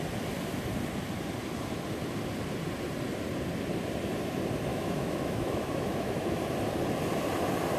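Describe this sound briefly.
Ocean surf breaking and washing up a sandy beach: a steady rushing that swells and eases with the waves.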